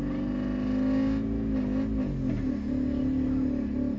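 Interior drone of a Scania N230UD OmniCity double-decker bus's diesel engine, heard from inside the passenger saloon while the bus is under way. The engine note is steady, then its pitch wavers and shifts around halfway through before settling again.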